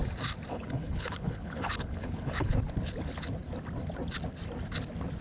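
Wind buffeting the microphone with a steady low rumble on a small boat at sea, and about nine short, sharp ticks a little under a second apart, with a low bump about three seconds in.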